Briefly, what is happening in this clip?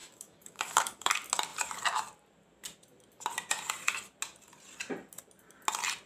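Metal spoon scraping and knocking against the inside of a stainless-steel mixer-grinder jar, scooping ground paste out onto a steel plate: irregular clinks and scrapes of metal on metal.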